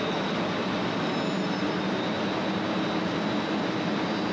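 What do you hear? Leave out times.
A passing train: a steady loud rush of wheels on rails.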